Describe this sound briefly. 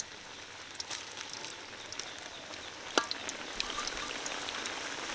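Potato sticks deep-frying in hot oil in a large metal wok.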